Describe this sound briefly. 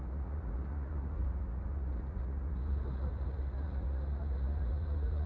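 Car cabin noise while driving on a city street.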